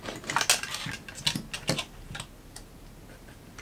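Small hard-plastic clicks and knocks from the Robomaster S1's gimbal housing and multimeter test probes being handled and repositioned, a quick cluster in the first two seconds or so, then a few scattered ticks.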